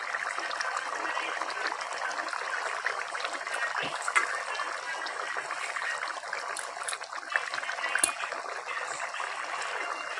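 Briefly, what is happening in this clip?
Rohu fish curry with potatoes bubbling steadily in a kadai.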